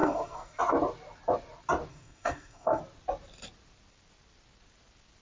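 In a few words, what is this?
ladle stirring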